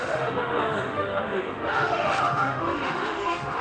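Chatter of several people talking at once in a hall, a steady mix of voices.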